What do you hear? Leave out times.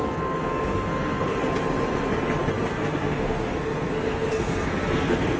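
Open-top hopper cars of a CSX freight train rolling past close by: a steady, loud rumble and clatter of steel wheels on the rail.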